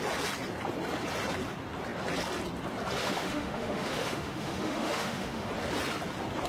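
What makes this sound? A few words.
footsteps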